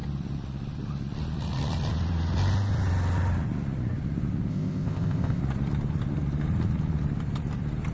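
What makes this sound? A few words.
tractor engine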